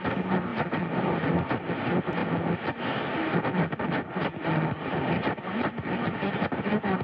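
AM radio receiver tuned to 1000 kHz, giving steady static with crackles and garbled, unintelligible chattering from adjacent AM stations bleeding through. Static listeners call this "monkey chatter".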